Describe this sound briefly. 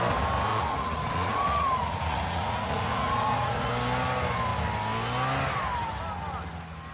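Snowmobile engines running.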